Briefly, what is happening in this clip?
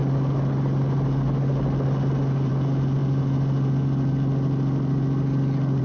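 Small helicopter's engine and rotor running steadily, heard from inside the cockpit: a constant low hum over a spread of engine noise, while it hover-taxis below effective translational lift.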